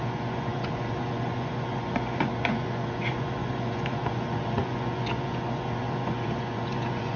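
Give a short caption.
BlendJet portable blender running steadily as it blends chicken salad in its jar, with a few sharp clicks and knocks along the way.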